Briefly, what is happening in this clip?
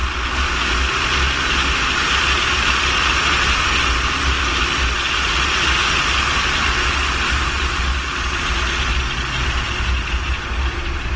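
Ford Focus ST driving at speed, heard from a camera on the outside of the car: steady heavy wind rumble and tyre-on-road noise.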